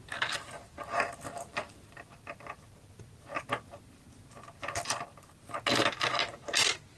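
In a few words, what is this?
charm bracelet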